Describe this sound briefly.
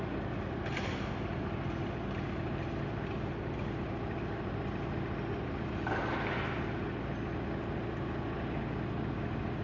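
TCM forklift's engine running steadily.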